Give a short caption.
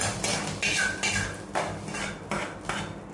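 A steel spoon scraping and clinking inside a steel tempering pan as the tempering is tipped out onto chutney.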